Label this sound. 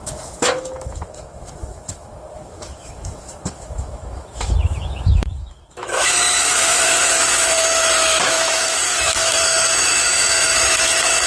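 log splitter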